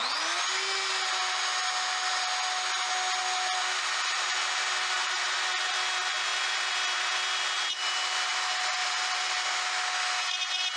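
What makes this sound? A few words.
router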